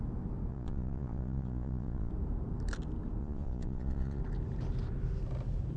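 Small clicks and knocks of fishing gear being handled in a boat, with one sharper knock about two and a half seconds in, over a steady low rumble.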